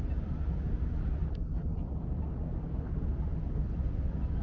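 City street ambience at a wet intersection: a steady low rumble of traffic with wind buffeting the microphone, and a brief click about one and a half seconds in.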